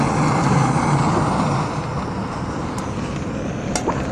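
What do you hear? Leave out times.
A backpacking canister stove burning under an aluminium pot of water.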